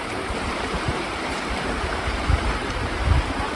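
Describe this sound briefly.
Flood-swollen river rushing steadily past.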